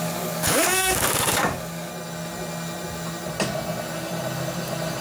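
A mechanism on a milling machine gives a short rattling whir, about a second long, rising quickly in pitch as it starts. A single sharp click follows a couple of seconds later.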